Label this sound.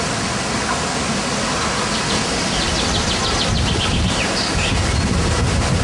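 bird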